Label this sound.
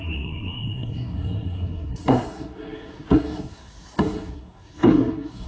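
footsteps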